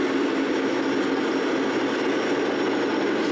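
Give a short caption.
Steady mechanical din of radio-controlled scale trucks running, with a steady hum through most of it and no break.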